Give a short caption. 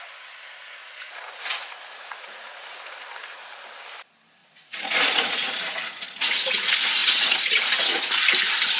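Kitchen water running or pouring in two loud spells with a steady quieter hiss between them.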